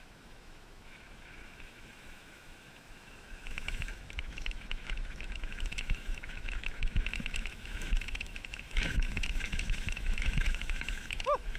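Mountain bike riding fast down a rough dirt trail: tyres on dirt, with the chain and frame rattling and dull thuds as the bike hits bumps and roots. It starts quieter, then grows much louder about three and a half seconds in as the trail gets rough, and the heaviest thud comes about eight and a half seconds in.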